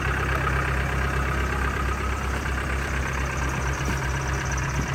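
Land Rover Discovery's 200Tdi four-cylinder turbodiesel idling steadily.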